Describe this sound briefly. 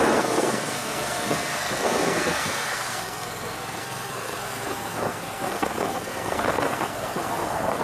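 Engine of a 115 Platypus tracked mobile home mover running steadily, its pitch shifting a couple of times.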